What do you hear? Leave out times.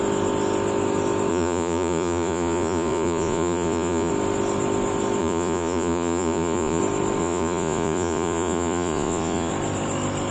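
Aquarium air pump humming steadily, with air bubbling through the tank.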